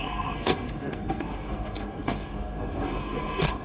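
A single sharp click a little under a second in, as the illuminated rocker power switch of a Chauvin Arnoux C.A 6165 appliance multitester is turned off. Faint handling noise follows, with another short click near the end.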